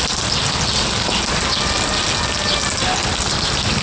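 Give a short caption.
Water spraying from a NEMO Helio Pressure Shower's hand nozzle and pattering onto grass and gravel as a steady spatter of drops. The spray weakens as the tank's pump-built pressure runs down.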